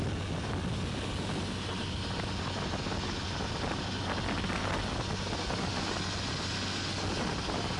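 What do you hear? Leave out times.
Small outboard motor running steadily, pushing an inflatable boat across choppy water.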